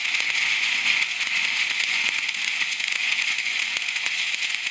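Arc of a stick welder burning a 6013 electrode: a steady crackling hiss with fine rapid ticks, as a second layer of weld bead is run over the first on a steel ski wear bar.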